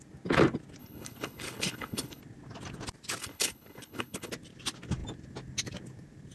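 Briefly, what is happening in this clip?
Objects being handled.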